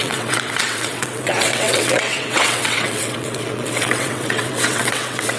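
Paper rustling and crinkling as a folded paper wrapper and envelope are worked open by hand, with many small irregular crackles and clicks, over a steady low hum.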